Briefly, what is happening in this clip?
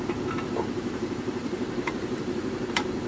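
A steady low motor hum throughout.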